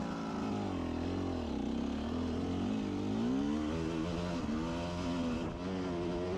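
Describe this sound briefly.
Enduro dirt bike engine revving up and down continuously, its pitch rising and falling again and again with the throttle, heard close up from on the bike.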